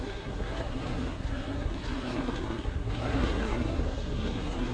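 Wind rushing over the microphone and a mountain bike's tyres rolling fast over a dry dirt single track.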